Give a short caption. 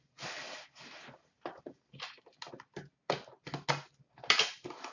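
Plastic wrapping being torn and crinkled as a sealed box of trading cards is unwrapped and opened: irregular rustling and tearing sounds.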